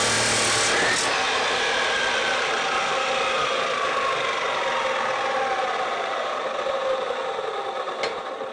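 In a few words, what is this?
chop saw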